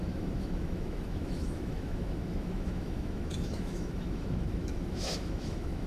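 Steady low hum and rumble of a large indoor sports hall, with a few faint ticks and a brief hiss-like sound about four and a half seconds in.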